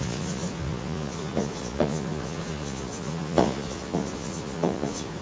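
Marker writing on a whiteboard: a series of short, separate faint squeaks and scratches as the pen strokes are drawn.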